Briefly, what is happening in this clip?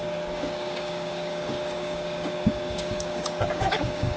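Chicken wings being turned over on a metal rack pan.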